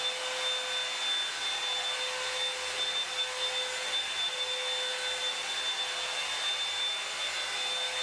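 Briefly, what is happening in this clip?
Revlon One-Step hot-air dryer brush running continuously as it is pulled through hair: a steady rush of blown air with a constant high whine and a lower hum from its motor and fan.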